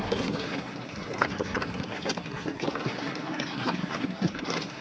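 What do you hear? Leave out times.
Water lapping and splashing against the hull of a small wooden sailing dinghy under way, with irregular slaps of the chop, a few louder ones scattered through.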